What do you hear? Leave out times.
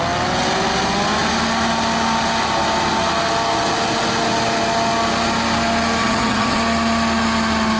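Hovercraft's engine and ducted propeller fan running steadily.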